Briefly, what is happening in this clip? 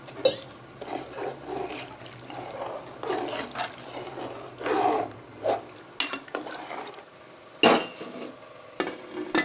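Metal spoon stirring and scraping in a metal pressure-cooker pot, with irregular clinks and knocks against its sides.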